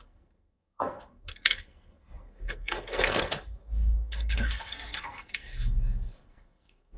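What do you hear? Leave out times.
Handling and rummaging noises: irregular clicks, clatter and rustling with a few dull thumps as items are moved about while a donor logic board is fetched.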